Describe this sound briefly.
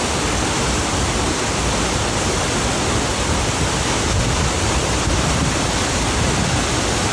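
Waterfall and white-water river rapids rushing steadily, a dense even noise that is strongest at the low end.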